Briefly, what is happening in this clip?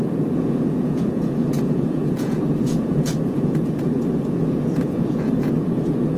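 Airbus A320 climbing after takeoff: a steady, even roar of engines and airflow, with a few faint clicks.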